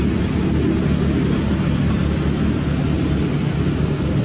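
Steady outdoor background noise: a low rumble with an even hiss, no distinct events.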